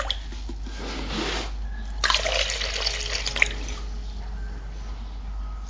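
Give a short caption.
Thinner being poured into a bucket of epoxy primer in about four short trickles and drips.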